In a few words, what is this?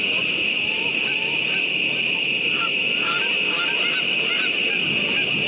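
goose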